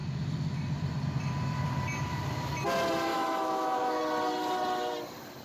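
Union Pacific diesel freight locomotive passing close by, its engine rumbling. About three seconds in, its multi-chime air horn sounds for roughly two and a half seconds, its pitch dropping slightly as the locomotive goes by, then cuts off.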